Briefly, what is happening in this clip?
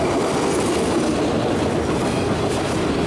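Freight train of multilevel autorack cars rolling past close by: steady, loud rumble and clatter of steel wheels on rail.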